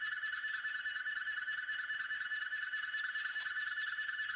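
Stepmores SM-4040 CNC router's spindle milling hardened tool steel with a small end mill: a steady high-pitched whine with a fast, even warble.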